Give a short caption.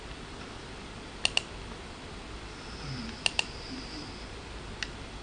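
Computer mouse clicking.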